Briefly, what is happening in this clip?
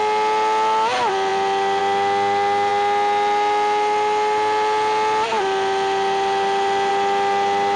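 Suzuki GSX-R sport bike's inline-four engine running under way.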